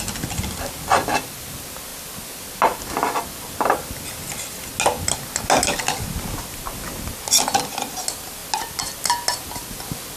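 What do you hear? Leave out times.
Metal spoon clinking and scraping against a small stainless steel saucepan as cooked vegetables are spooned out of it. Irregular light clinks and knocks.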